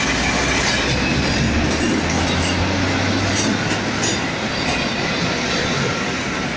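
Intercity passenger coaches rolling past on steel rails, with a steady rolling rumble, a few sharp wheel clicks over the track, and a low hum in the first half. The sound slowly fades as the train moves on.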